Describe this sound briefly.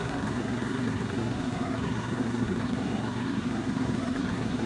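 Craftsman riding lawn mower engine running steadily.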